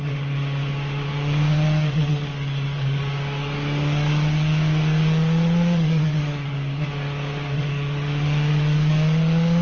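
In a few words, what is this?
race car engine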